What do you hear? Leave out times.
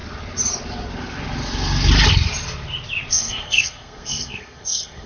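LPG gas cylinder valve opened.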